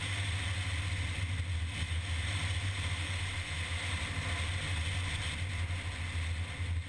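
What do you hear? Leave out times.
Mini car driving at speed on a winding road.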